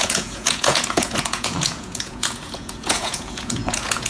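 Packaging crinkling in small hands, a run of irregular small crackles and clicks.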